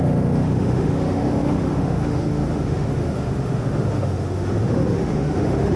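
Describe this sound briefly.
ATV (quad bike) engines running under riding load on a dirt forest trail, heard close up from a bike-mounted camera. The engine note rises and falls with the throttle.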